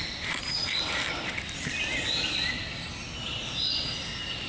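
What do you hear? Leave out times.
Several birds singing and chirping in short repeated phrases over a steady outdoor background. A few sharp clicks from a steel knife and fork against a wooden cutting board.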